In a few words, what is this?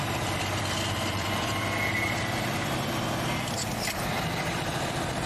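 truck engine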